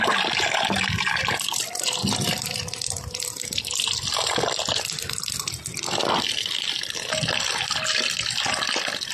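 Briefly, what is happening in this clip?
Water from a tap splashing into a steel bowl as raw goat meat is rinsed and squeezed by hand, with irregular sloshing.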